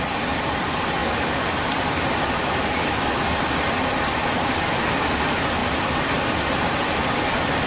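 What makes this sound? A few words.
background noise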